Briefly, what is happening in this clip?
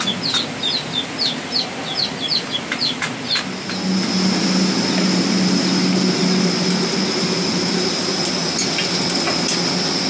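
Chickens clucking and cheeping in quick runs of short, high calls.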